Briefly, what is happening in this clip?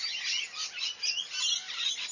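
A dense chorus of tropical jungle birds, many short chirps and calls overlapping.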